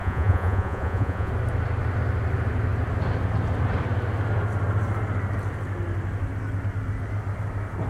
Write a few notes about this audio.
a few meters from the previous location, sounds of heavy duty trucks and an excavator, (Sony PCM D50, DPA4060)